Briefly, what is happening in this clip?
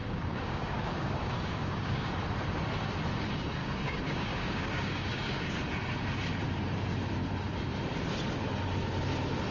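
Loaded coal train's hopper cars rolling past, a steady rumble and rail clatter.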